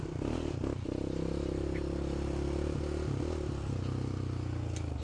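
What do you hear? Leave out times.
Yamaha Raptor 700 ATV's single-cylinder four-stroke engine running under way.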